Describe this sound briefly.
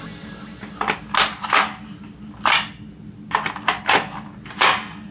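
Irregular sharp plastic clicks and snaps from a toy AK-47 gel-ball gun as its plastic magazine is pushed into and pulled out of the magazine well. There are about a dozen clicks.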